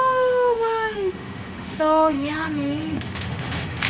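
Two long drawn-out vocal tones: the first high, held and falling slightly at its end, the second lower and wavering. Near the end, a knife crunches through the crisp crackling skin of a rolled roast pork belly.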